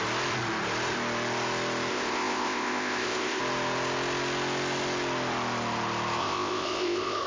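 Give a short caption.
Muscle car doing a burnout: the engine revs up and is held at high revs while the rear tyres spin and screech on the pavement.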